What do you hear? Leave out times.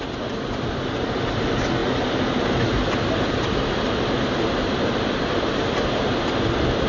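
Steady driving noise heard inside a car's cabin: tyres hissing on a wet road under the engine's low rumble.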